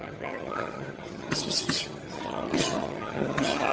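Boxing gloves landing punches during a close exchange: several sharp smacks over the second half, over a murmur of arena crowd and voices.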